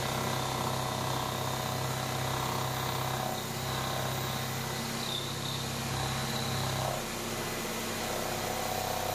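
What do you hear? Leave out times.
Bosch corded jigsaw sawing through a door panel, its blade stroking steadily.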